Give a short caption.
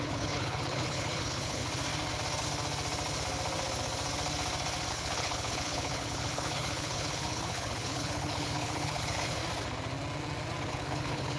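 Stationary diesel engine running steadily, belt-driving a homemade circular sawmill, with the saw blade ripping through timber at times.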